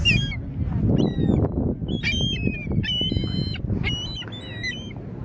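Gulls calling: a held call fading out just after the start, then a run of short, high calls, some overlapping, that step up and down in pitch, from about a second in until near the end.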